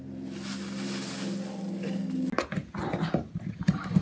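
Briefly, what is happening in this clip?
A small puppy nosing, pawing and scratching at a cardboard box on carpet.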